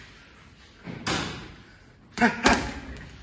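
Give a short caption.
Boxing gloves striking a leather double-end bag, about six sharp smacks at an uneven pace.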